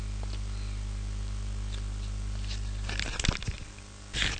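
Steady electrical mains hum, with a buzz of evenly spaced overtones, picked up in the recording chain. About three seconds in, a few crackling clicks break in and the hum drops away, with a louder burst of crackles near the end.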